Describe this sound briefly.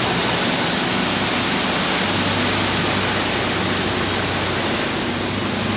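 Floodwater churning and splashing as a bus drives through it close by, a steady rushing hiss.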